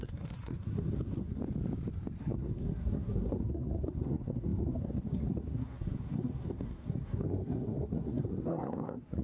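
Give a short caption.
Wind buffeting the microphone: a loud, uneven rumble that never lets up.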